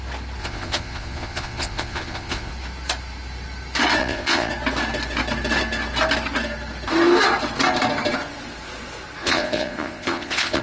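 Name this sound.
charcoal starter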